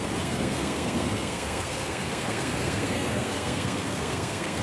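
Steady rushing and splashing of floodwater as a car drives through a flooded road.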